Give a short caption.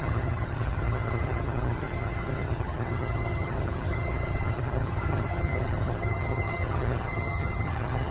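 Heavy construction machine reversing, its backup alarm beeping at an even pace over a steady diesel engine rumble.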